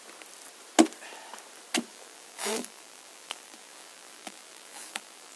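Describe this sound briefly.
Axe chopping into the trunk of a large felled oak.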